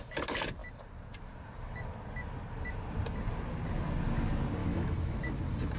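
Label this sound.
short detector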